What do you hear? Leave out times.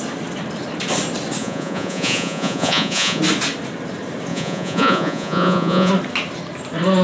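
Nine-week-old rough collie puppies playing on a concrete floor: a scatter of sharp clicks and taps from claws and toys.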